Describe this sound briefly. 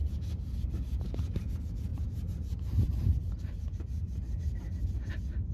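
Sponge applicator pad scrubbing scratch remover back and forth on a metal running board, a steady run of quick rubbing strokes.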